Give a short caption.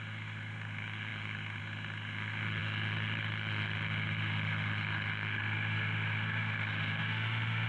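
Ford tractor's diesel engine running steadily under load while pulling a reversible plough. It grows gradually louder.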